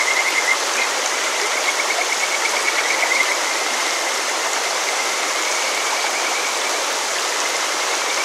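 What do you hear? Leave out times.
Mountain stream flowing steadily.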